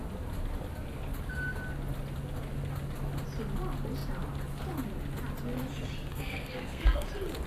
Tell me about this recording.
walking into the MRT station, Sony PCM D50 + Soundman OKM II